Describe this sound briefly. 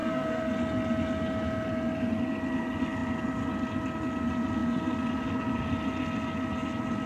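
Pool equipment motor running steadily: a low hum with a constant high whine over it.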